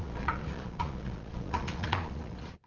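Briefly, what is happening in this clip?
A few light clicks and knocks.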